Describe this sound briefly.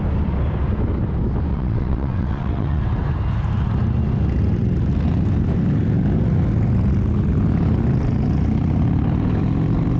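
Motorcycle engines of a group ride running at steady cruising speed, the rider's own bike closest.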